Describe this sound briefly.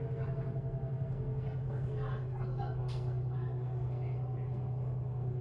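Cabin of a 2008 New Flyer D35LF transit bus under way, with the Cummins ISL diesel's loud, steady low rumble filling the interior (very rumbly). Fainter tones above the rumble drift slowly down and back up in pitch.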